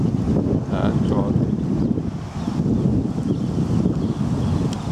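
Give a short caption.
Wind buffeting the microphone, a dense low rumble that rises and falls, with faint indistinct speech at times.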